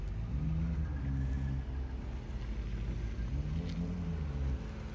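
Mercedes-Benz S550's twin-turbo V8 revved twice from idle while parked, heard from outside through catless downpipes and a resonator-deleted exhaust on a Stage 2 tune. Each rev rises and falls in pitch over about a second, the two about three seconds apart, over a steady deep idle.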